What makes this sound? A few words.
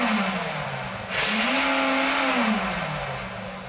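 paddlewheel sensor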